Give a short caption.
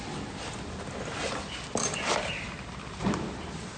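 Canvas belt bag being handled: scattered faint rustles and light taps from the fabric, webbing strap and metal hardware.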